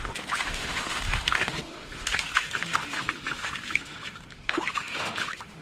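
A trout splashing and flapping in a landing net at the water's edge, with water trickling and dripping off the mesh in short, irregular splashes.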